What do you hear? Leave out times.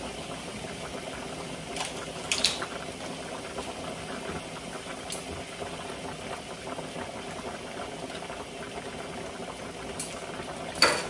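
Beef stew bubbling in a wide pan on the stove: a steady boiling hiss, with a few sharp clicks now and then.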